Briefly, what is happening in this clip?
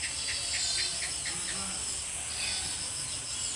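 Steady high-pitched insect chirring, crickets among it, with small birds calling.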